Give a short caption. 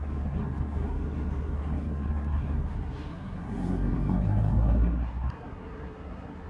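Mercedes-AMG EQE 53 electric sedan driving.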